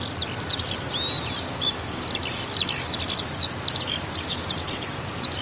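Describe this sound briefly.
Small birds chirping and singing over a steady outdoor background hiss.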